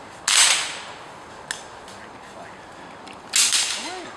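Two sharp rifle shots about three seconds apart, each with a short fading tail, the second followed closely by another crack; a small click falls between them.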